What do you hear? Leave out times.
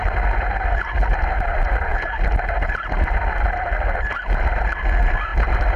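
Radio-controlled car's motor and gears whining as it drives over concrete, the pitch sliding up and down as it speeds up and slows, with a rumble from the wheels.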